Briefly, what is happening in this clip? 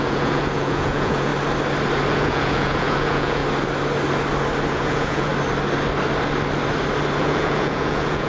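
Touring motorcycle cruising at steady highway speed: an even engine drone under a broad rush of wind noise.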